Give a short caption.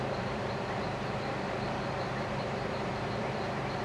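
Steady mechanical hum with hiss and a faint, evenly repeating high tick, unchanging throughout.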